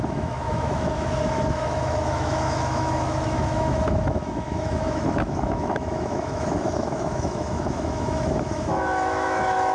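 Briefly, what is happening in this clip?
Union Pacific diesel freight locomotive approaching, its air horn sounding long blasts.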